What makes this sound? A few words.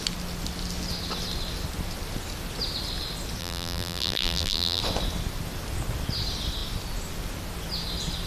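animal call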